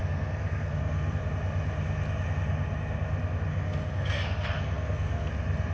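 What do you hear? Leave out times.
Wellboat's engines running as it manoeuvres onto the berth: a steady, unbroken low rumble.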